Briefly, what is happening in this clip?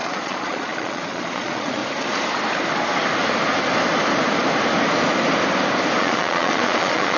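Sea surf.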